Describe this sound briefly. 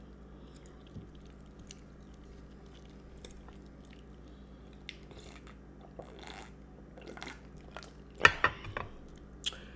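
Close-miked chewing of a chocolate chip cookie and milk.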